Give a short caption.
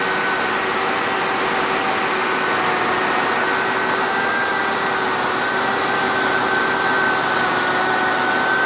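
Portable crankshaft grinding machine running on a main journal of a marine diesel crankshaft, grinding it undersize: a steady whine with two high tones that waver slightly in pitch, over a loud even rushing noise.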